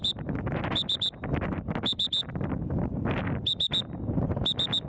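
Wind buffeting the microphone, with a high-pitched triple beep repeating about once a second, six times in all.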